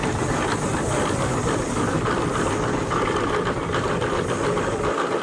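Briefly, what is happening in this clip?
John Fowler steam traction engine running as it drives slowly past, with a steady mechanical clatter from its motion.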